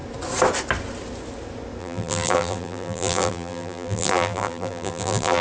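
Kitchen knife cutting red potatoes into chunks on a cutting board: about seven separate knocks as the blade goes through and hits the board, unevenly spaced.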